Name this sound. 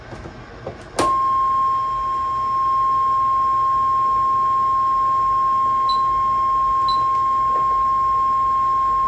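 test tone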